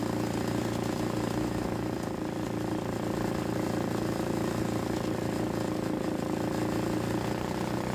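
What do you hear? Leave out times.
Go-kart engine running steadily under throttle as the kart drives along.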